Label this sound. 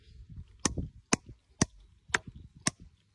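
hammer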